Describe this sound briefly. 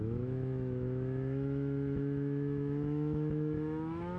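Two-stroke Arctic Cat snowmobile engine running close up as the sled rides down a trail, its revs rising and falling again and again with the throttle.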